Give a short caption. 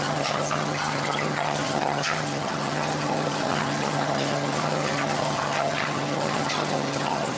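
Japanese rotary-drum garbage truck compacting refuse in its rear hopper. It makes a continuous crunching and crackling over the steady drone of the truck's engine driving the compactor.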